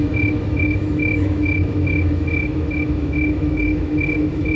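A cricket chirping steadily, about two short chirps a second, over a low steady hum.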